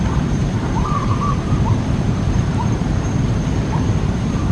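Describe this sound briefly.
Outdoor ambience.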